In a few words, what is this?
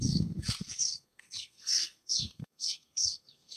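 bird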